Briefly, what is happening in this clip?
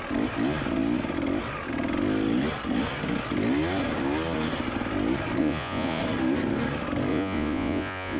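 KTM enduro motorcycle engine running at low speed, its revs rising and falling in frequent short blips as the bike is ridden slowly down a rocky gully, heard from the rider's helmet.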